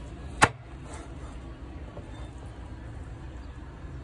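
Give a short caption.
Knife chopping through a mackerel onto a wooden cutting board.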